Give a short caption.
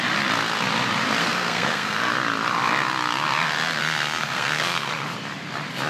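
Enduro dirt bike engine revving hard as the bike rides past, its pitch rising and falling with the throttle.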